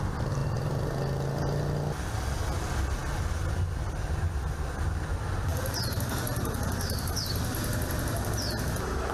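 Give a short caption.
Urban street ambience: a constant rumble of road traffic and motorbikes with indistinct voices in the background.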